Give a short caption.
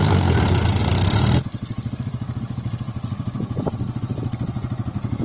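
A tractor engine running.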